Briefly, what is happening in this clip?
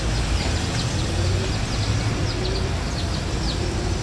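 Outdoor ambience.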